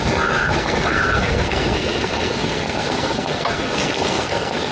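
Hot frying oil bubbling and sizzling faintly as the fried bajji are lifted out with a slotted spoon. A bird calls three short times near the start, and there is a single sharp click a little past the middle.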